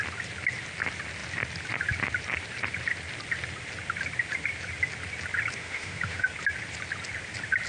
Shallow water at the edge of Digley Reservoir. Thousands of wriggling tadpoles.